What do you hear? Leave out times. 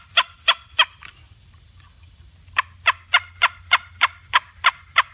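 Turkey Tube friction call, pressed against the upper lip and tongued, sounding turkey clucks and yelps: a run of five short, sharp notes.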